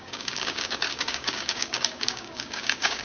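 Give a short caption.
Plastic sachet of sour seasoning powder crinkling and being tapped as it is shaken out over the pan.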